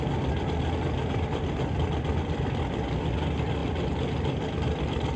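Drag race cars' engines idling at the starting line, a steady low rumble.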